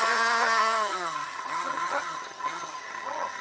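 Excited terriers whining and yelping: one long high whine that slides down in pitch, then a run of short rising-and-falling yelps.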